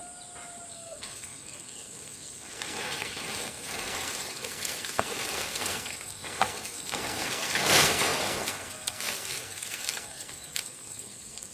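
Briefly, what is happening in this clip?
Dry palm fronds rustling and scraping as they are laid and pressed onto a bamboo roof frame, in irregular bursts.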